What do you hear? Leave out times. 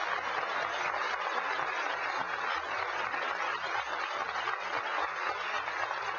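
Audience applauding steadily, with many hands clapping at once.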